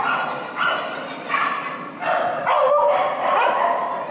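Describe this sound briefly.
Small dog barking and yipping over and over in short, sharp barks, excited barking while running an agility course.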